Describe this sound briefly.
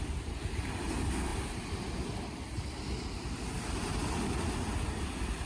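Small waves breaking and washing up on the shore in steady surf, with wind rumbling on the microphone.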